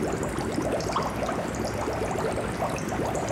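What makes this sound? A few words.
rushing noise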